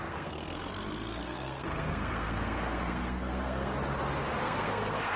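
A motor vehicle's engine hums steadily in street traffic, growing louder. A rising rush of noise swells over it near the end, just before the scooter crash.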